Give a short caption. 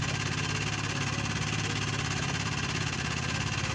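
Small engine running steadily at an even speed, a constant hum with no change through the whole stretch.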